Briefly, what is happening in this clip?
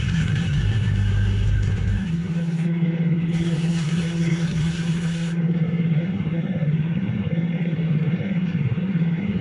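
Microwave oven running with its steady electrical hum while a butane lighter burns inside it.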